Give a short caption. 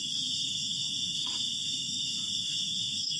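Night insect chorus: a steady high-pitched buzz.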